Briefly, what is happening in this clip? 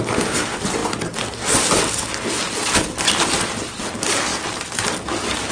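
Cardboard box and bubble-wrap packaging handled by hand: irregular crinkling, rustling and scraping with many short crackles as the box is opened and its contents pulled out.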